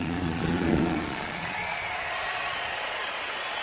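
A live rock band's final chord rings and dies away about a second in. It gives way to steady audience applause, heard on a hissy crowd recording.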